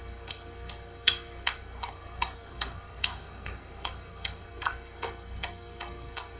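A person clicking the tongue against the roof of the mouth in a steady rhythm, about two and a half clicks a second, some clicks louder than others.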